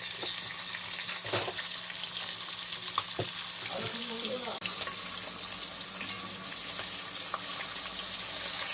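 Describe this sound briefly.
Turmeric-coated rohu fish pieces frying in hot oil in a kadai.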